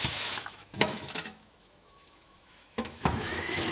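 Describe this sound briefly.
Food containers being moved about in a refrigerator: glass jars and bottles clinking and knocking on glass shelves, and plastic drawers being handled. There are many separate knocks, with longer stretches of handling noise.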